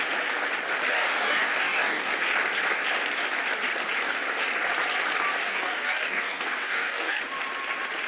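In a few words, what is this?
audience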